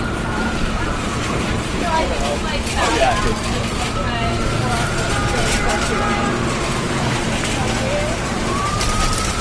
Lexington Ave, New York, NY, USA - Escaping MTA
Exiting Lexington Ave/59 street subway station.
Zoom H6